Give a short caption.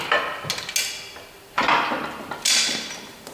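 Mobile column lift raising a bus axle, its safety latch clicking as it rises.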